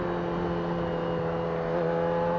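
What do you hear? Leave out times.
Motorcycle engine on the move.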